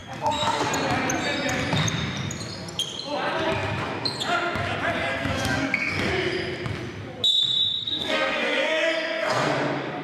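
Basketball game sound in a large gym: a ball being dribbled on the hardwood floor, with players' voices ringing in the hall. A short high-pitched tone sounds about three quarters of the way in.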